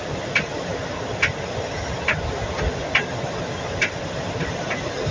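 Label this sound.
ticking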